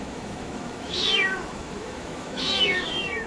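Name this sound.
cat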